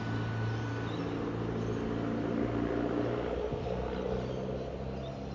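Double-deck electric suburban train at a station platform, giving a steady low mechanical hum, with a thin high whine that stops about a second in.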